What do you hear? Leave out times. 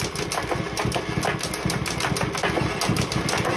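A Halloween toy's small electric motor, overvolted from a bench power supply to about 9–12 V, rattles with rapid clicking as its two flexible arms flail.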